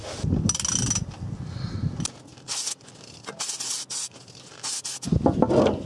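Socket ratchet wrench clicking as it turns a plug in a manual transmission case, with a quick run of clicks near the start and sharper single clicks after it. From about four and a half seconds in there is a louder patch of handling noise.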